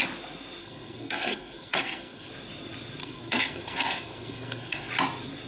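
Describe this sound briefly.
A cooking utensil clanking and scraping against an aluminium wok while noodles are stir-fried. There are about eight sharp clatters at irregular intervals.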